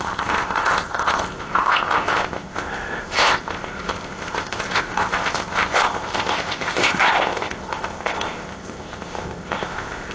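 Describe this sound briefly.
Foil trading-card pack being torn open and its wrapper crinkled in the hands.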